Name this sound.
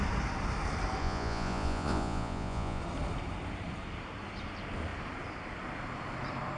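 road traffic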